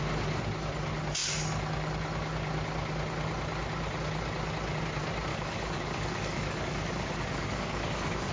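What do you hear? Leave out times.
A heavy diesel engine running steadily, with two short, sharp hisses of released air.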